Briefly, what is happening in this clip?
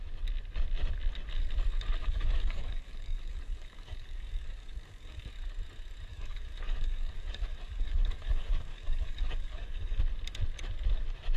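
Mountain bike riding down a dirt singletrack: tyres rolling over dirt and rocks, with the bike rattling and knocking over bumps and roots, and wind rumbling on the microphone.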